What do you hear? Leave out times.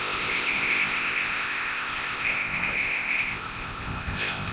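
Street traffic and road noise heard from a bicycle-mounted camera, with wind rumble and a steady high whine throughout.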